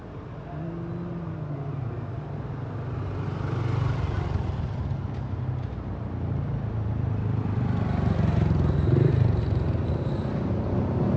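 A motor vehicle engine running in the street, a low rumble that grows steadily louder over several seconds.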